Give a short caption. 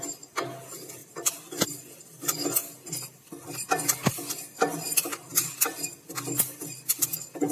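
Wooden spatula stirring dry-roasting whole spice seeds and dal in a metal saucepan: irregular clicks and scrapes of the spatula on the pan, with the dry seeds rattling.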